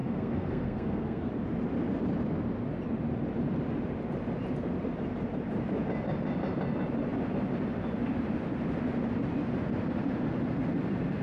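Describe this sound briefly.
Freight train rolling past on the track: a steady rumble of steel wheels on rail with faint, irregular clicks over the rail joints.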